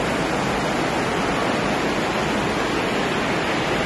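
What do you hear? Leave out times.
Heavy rain falling on the roof of a large market hall, heard from inside as a steady, loud rushing noise.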